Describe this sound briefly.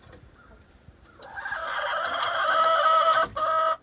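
Chickens in a coop calling.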